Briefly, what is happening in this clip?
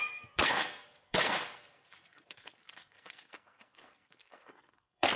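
Semi-automatic pistol fired in fast strings of shots at steel targets, with the steel plates ringing on hits.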